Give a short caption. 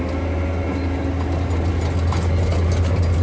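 Caterpillar D10T bulldozer's C27 diesel engine working under load as the dozer climbs a steep ramp, heard from inside the cab.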